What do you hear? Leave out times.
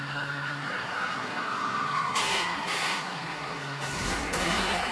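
Fire truck siren wailing.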